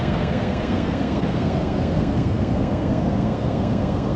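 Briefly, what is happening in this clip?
Steady low rushing of wind on the microphone mixed with breaking surf, with a couple of faint clicks.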